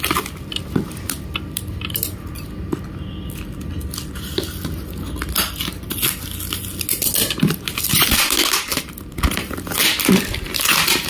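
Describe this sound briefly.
Brown packing tape and plastic wrapping being torn off a parcel and crumpled by hand.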